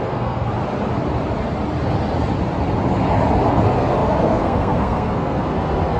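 Steady roar of highway traffic, an even rushing noise without separate events.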